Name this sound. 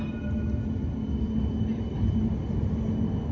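tram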